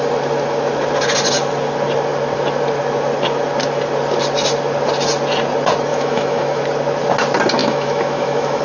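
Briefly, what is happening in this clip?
Chef's knife cutting raw chicken thigh on a plastic cutting board, very quiet: soft slicing strokes and light taps of the blade on the board.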